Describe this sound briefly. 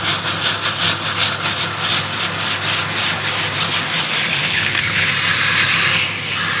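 Abrasive cloth rubbing against a brass handle spinning in a Myford lathe, a steady sanding hiss over the lathe's faint hum.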